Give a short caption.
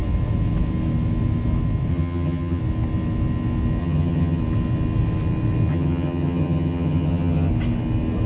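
Cabin noise of a Boeing 737-800 during climb-out after takeoff, heard from a window seat over the wing: its CFM56 turbofan engine runs at climb power as a steady rumble, with thin steady tones above it.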